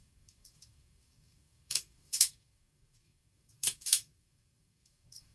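Sharp clicks in three pairs about two seconds apart, the two clicks of each pair a fraction of a second apart.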